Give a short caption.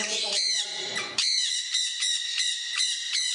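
A roomful of caged parrots, conures among them, squawking continuously.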